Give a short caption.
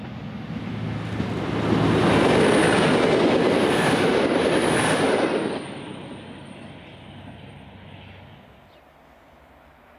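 V/Line VLocity diesel multiple unit passing at speed.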